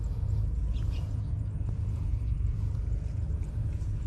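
Low, steady rumble of wind buffeting the microphone, with a few faint ticks.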